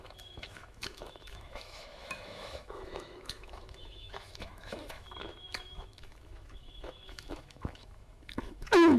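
Fingers mixing rice and curry on a steel plate, with many small clicks and taps of food and hands against the metal. About nine seconds in, a short loud sound falls steeply in pitch.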